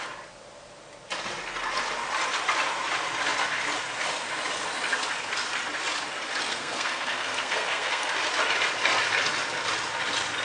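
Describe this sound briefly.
Lego Power Functions train running on plastic track, its small electric motor and gears going steadily.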